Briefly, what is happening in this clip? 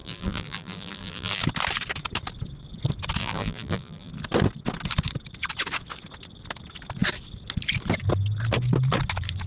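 Amber polyimide (Kapton) tape being pulled off its roll and pressed by hand onto a pack of cylindrical lithium cells: irregular crackles and scrapes with a few sharp clicks.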